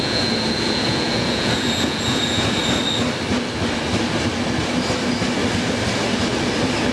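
Frecciabianca passenger train's coaches rolling past along the platform, wheels rumbling on the rails. A high, steady wheel squeal fades out a little over two and a half seconds in.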